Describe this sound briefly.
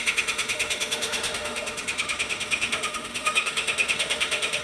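Scroll saw cutting a polycarbonate plate.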